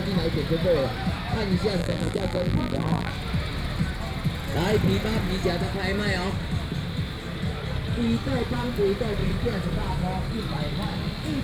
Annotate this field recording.
A variety of market selling voice, Traffic sound, Walking through the market